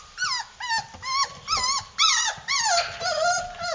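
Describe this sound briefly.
Four-week-old Vizsla puppies whining and whimpering.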